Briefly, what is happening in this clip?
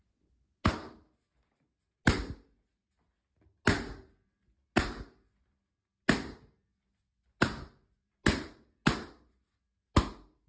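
Large latex balloons bursting one after another.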